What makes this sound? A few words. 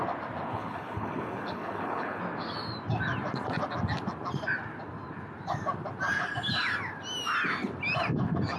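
goose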